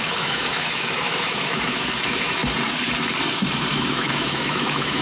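Kitchen tap running a steady stream of water onto rice in a plastic colander in a stainless steel sink, rinsing the rice. Two light knocks near the middle.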